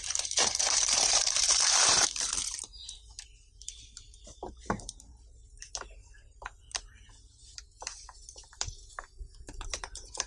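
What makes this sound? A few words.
pop-it toy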